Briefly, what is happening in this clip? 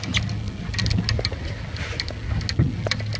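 Boat engine idling in neutral, a steady low hum, with scattered light clicks and taps over it.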